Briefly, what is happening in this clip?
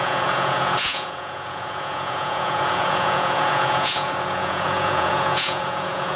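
Milling machine spindle driving a 3/8-inch carbide roughing end mill in a steady cut, helically ramping down into a pocket in aluminium plate at an aggressive ramp rate. Several short, sharp hisses of spray aimed at the cutter break in.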